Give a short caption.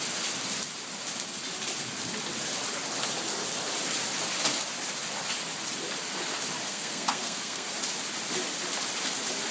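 Heavy rain and hail falling, a steady hiss with a few sharp clicks of hailstones striking.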